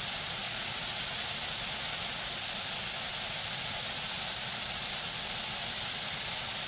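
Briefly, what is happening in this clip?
Steady rushing of white water pouring over a small rocky waterfall, unchanging throughout.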